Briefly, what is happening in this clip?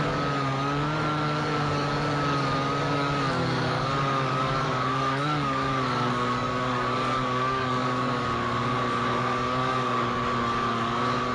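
Global Drone X183 quadcopter's motors and propellers whining steadily, heard close up through the drone's own camera microphone. The pitch wavers up and down as the flight controller adjusts motor speed in flight.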